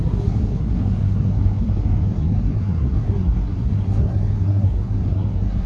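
Electric suburban train standing at the platform, giving a steady low hum and rumble. A faint falling whine dies away in the first half-second.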